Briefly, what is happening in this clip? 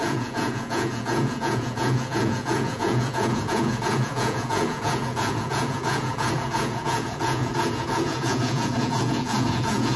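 Hand rasp filing a wooden snooker-table cushion rail in quick, even strokes, shaping the undercut back to a marked line.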